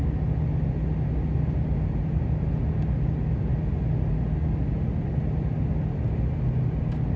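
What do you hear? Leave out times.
Airbus A320 cabin noise heard from a seat beside the wing while descending on approach: a steady drone of the jet engines and rushing airflow, with a constant low hum.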